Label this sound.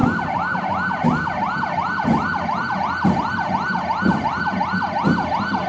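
police siren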